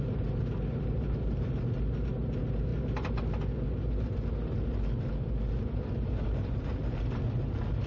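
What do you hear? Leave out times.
Train running steadily along the track, heard from the driver's cab: a continuous low rumble with a steady hum.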